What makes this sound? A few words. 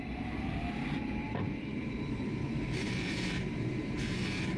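buffing wheel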